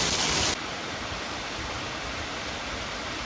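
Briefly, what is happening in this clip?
Torrential typhoon rain pouring down as a steady hiss, mixed with muddy floodwater rushing over stone steps.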